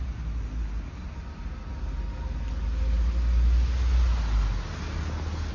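Low rumble of road traffic going by, swelling a little past halfway and then easing off.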